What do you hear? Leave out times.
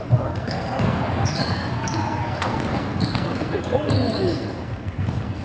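Basketball game on a hardwood gym floor: the ball bouncing in repeated dribbles, shoes squeaking now and then, and players' and spectators' voices echoing in the large hall.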